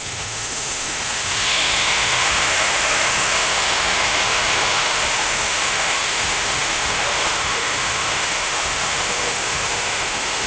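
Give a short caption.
Thin ragi (finger millet) dosa batter sizzling on a well-heated dosa pan.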